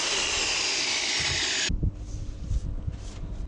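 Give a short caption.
Deck-repair work in quick cuts.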